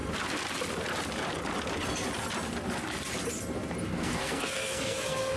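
Plastic bottles crinkling and crackling as they are handled and fed into a Tomra T-63 reverse vending machine. The machine's motor hum, a steady tone, fades at the start and comes back about four seconds in.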